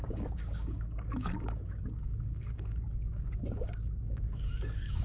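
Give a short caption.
Steady low rumble aboard a small fishing boat, with scattered knocks and clicks.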